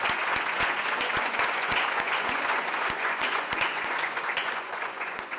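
Audience applauding: many people clapping together in a dense, steady clatter that eases slightly near the end.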